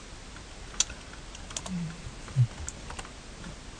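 Computer keyboard keys being typed in a sparse, irregular scatter of light clicks over a faint steady hiss.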